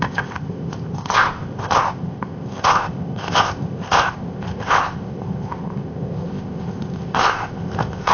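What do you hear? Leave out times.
Kitchen knife dicing a celery stalk on a cutting board.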